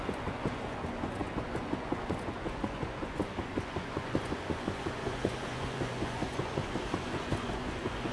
World Games Blvd. - Hand luggage
Hand luggage, Street at night, Sony ECM-MS907, Sony Hi-MD MZ-RH1